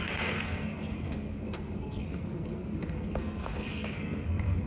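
Outdoor tennis-court ambience between points: a steady low rumble and faint hiss, with scattered sharp taps at irregular moments.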